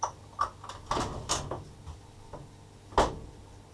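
Train cab interior: a steady low hum with a string of irregular knocks and rattles, the loudest a single sharp knock about three seconds in.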